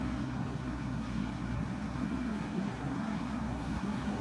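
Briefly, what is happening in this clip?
JCB 3DX backhoe loader's diesel engine running steadily under load as its front bucket pushes soil and brush, growing gradually louder as the machine comes closer.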